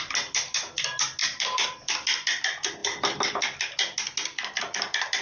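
Metal spoon beating egg in a glass bowl: quick, even clinking strokes against the glass, about five a second, stopping near the end.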